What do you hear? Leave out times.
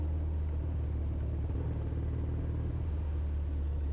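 A 1967 Triumph Bonneville T120's 650 cc parallel-twin engine running steadily under way, its pitch drifting up and down a little with the throttle. It is heard on board from a helmet camera, over a steady rush of wind and gravel road noise.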